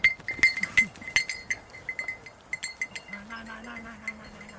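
Small metal bell jangling in quick, irregular clinks, loudest and busiest in the first second and a half.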